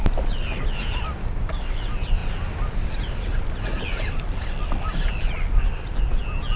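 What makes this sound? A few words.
bird flock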